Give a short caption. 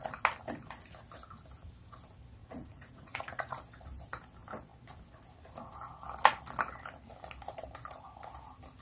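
Hens pecking at a plate of mash and chopped greens: faint, irregular sharp taps and clicks of beaks striking the plate, with a few louder knocks.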